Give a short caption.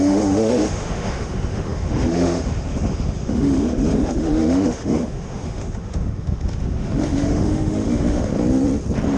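Dirt bike engine under the rider, revving hard in repeated bursts that climb in pitch, dropping back between them.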